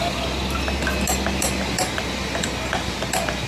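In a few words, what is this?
coolant pipe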